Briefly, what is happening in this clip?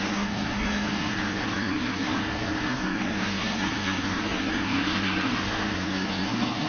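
Heavy farm machinery diesel engine running, its revs falling and rising a few times before holding steady at higher revs for most of the rest.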